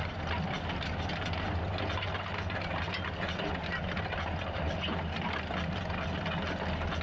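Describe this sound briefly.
John Deere 6930 tractor's six-cylinder diesel engine running steadily under load in the field, with the constant rattle and clatter of the mounted cultivator's rollers and tines working the soil.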